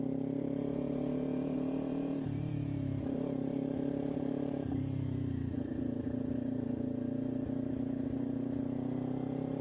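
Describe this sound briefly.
Kawasaki Ninja 400's parallel-twin engine running at steady highway revs.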